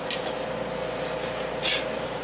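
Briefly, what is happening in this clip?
Kitchen knife cutting and scraping through a raw fish fillet against a wooden cutting board: a handful of short, sharp scrapes.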